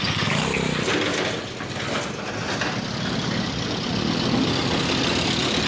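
Road traffic: car engines idling and running, with a few short knocks.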